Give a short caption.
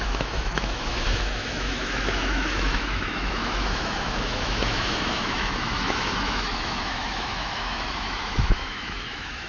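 Road traffic on a wet street.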